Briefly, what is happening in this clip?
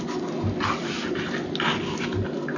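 A kitchen knife working between the skin and flesh of a snakehead fillet on a plastic cutting board: a few short, soft scraping and sliding sounds over a steady low hum.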